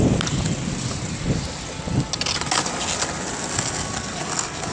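Skateboard wheels rolling over asphalt, the rumble fading within the first second or so, then a few sharp clacks of the board, the loudest about two and a half seconds in.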